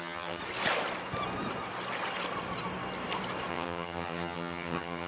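Sea washing against jetty rocks, with wind, over a steady low drone from the departing MV Normandie ferry's diesel engines. A wave surges louder about half a second in.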